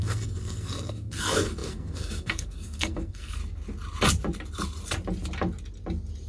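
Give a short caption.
Painter's tape pulled off the roll and wound around a wooden paddle handle.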